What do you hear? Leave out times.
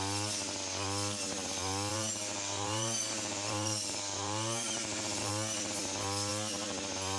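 Engine-driven brush cutter running at work in undergrowth.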